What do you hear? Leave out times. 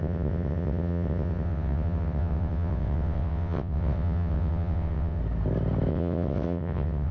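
2018 Yamaha MT-07's parallel-twin engine through an open Akrapovic carbon full exhaust with the dB killer removed, heard from the rider's seat while riding. The revs climb in several sweeps under throttle, drop back at gear changes or roll-offs, and hold steady between.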